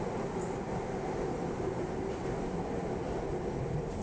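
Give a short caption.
Cabin running noise of a Saitama Railway 2000 series subway train underway in a tunnel.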